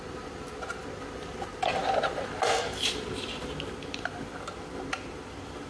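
Handling noise from a metal-cased solar charge controller: a brief scrape about one and a half seconds in, then a single sharp knock as the unit is laid flat on the table, followed by a few faint light clicks.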